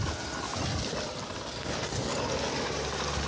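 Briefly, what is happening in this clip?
Wind rumbling on the microphone of a moving camera, with scattered light knocks and rattles from the ride over a rough road.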